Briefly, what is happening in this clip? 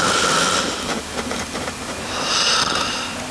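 A man snoring with his mouth open.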